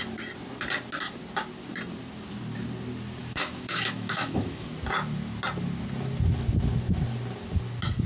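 Metal spoon and fork clinking and scraping against a ceramic plate while scooping rice, in short irregular clinks throughout.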